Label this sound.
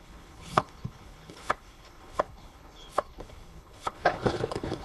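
knife chopping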